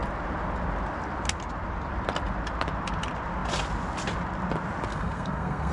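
Steady low outdoor rushing noise with scattered light clicks and taps, like tackle being handled.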